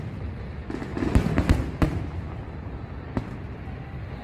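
Aerial fireworks shells bursting overhead: about five sharp bangs, three of them in quick succession between one and two seconds in, over a continuous low rumble of the display.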